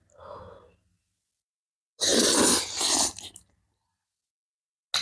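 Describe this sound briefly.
Loud slurps of black noodles sucked into the mouth from chopsticks.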